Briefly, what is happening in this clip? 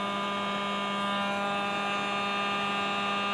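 Handheld TGF electric hot air gun running steadily: its motor and fan give an even, unbroken hum.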